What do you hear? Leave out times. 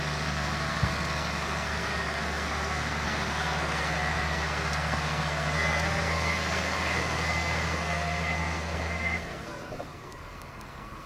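1996 Massey Ferguson 6180 tractor's diesel engine running as the tractor is driven, with a steady low note.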